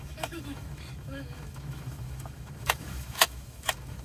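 A car cabin on a rough dirt road: the engine and tyres give a steady low rumble, and every so often there is a sharp click or rattle as the car jolts over the uneven surface.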